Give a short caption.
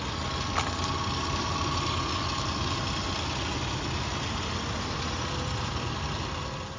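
Chevy 3500 tow truck's engine idling steadily.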